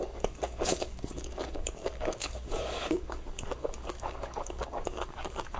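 Close-miked chewing of a mouthful of pad thai stir-fried rice noodles: a steady run of small wet crunches and smacks.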